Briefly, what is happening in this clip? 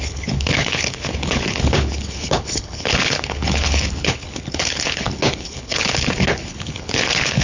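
Blocks of gym chalk crushed in the hands.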